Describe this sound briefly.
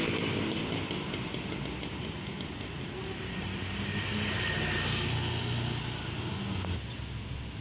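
Street traffic: motorcycles and cars pass one after another over a steady low engine rumble, each pass rising and falling away.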